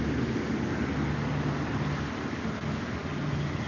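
Wind rumbling on a phone microphone outdoors after a rainstorm, with a low steady hum that fades in and out.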